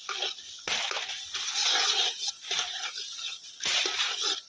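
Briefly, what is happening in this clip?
A spoon stirring and scraping brownie batter in a pot, irregular scrapes with a few sharp knocks of the spoon against the pot.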